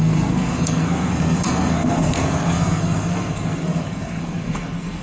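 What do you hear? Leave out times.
Handling noise as a CRT TV chassis board and its wiring are moved by hand: a few irregular clicks and knocks.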